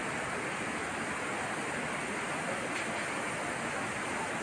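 Tall waterfall pouring down a cliff face: a steady, even rush of falling water.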